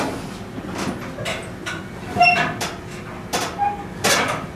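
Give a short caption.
Cables and pulleys of a power-rod home gym in use.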